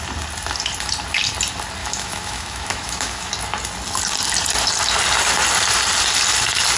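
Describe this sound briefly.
Batter-coated mushroom and capsicum pieces deep-frying in hot oil in a steel kadhai.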